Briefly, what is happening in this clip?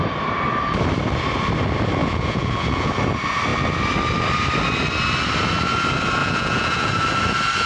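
A B-52H Stratofortress's eight TF33 turbofan engines running as the bomber taxis past: a steady jet roar under a high whine.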